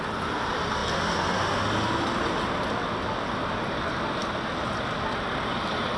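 City street traffic noise: a steady wash of passing and idling cars.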